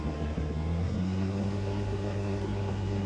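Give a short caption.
Side-by-side UTV engine running at speed while driving, with heavy wind rush on the microphone.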